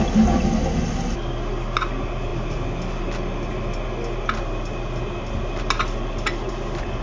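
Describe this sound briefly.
Briggs toilet flushing and its tank refilling through a new fill valve.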